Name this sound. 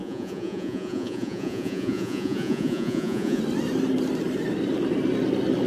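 RC truck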